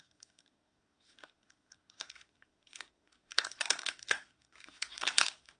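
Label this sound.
soap wrapper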